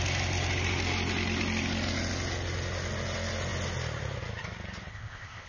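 Go-kart's single-cylinder small engine, governor removed and fitted with a rev-limiting ignition coil, running at steady high revs. About three and a half seconds in it drops in pitch and gets quieter as the kart heads off into the woods.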